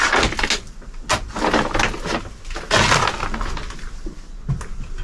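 Footsteps crunching and scuffing over a debris-strewn stone floor of dry leaves, grit and broken boards. There are several steps in the first three and a half seconds, then fainter scuffs.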